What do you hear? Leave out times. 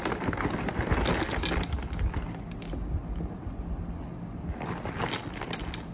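Crinkling of a plastic granola bag and crunchy granola clusters tipping into a wooden bowl, in three rustling bursts.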